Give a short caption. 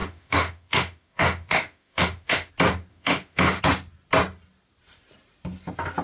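Hammer blows on a pallet-wood slat.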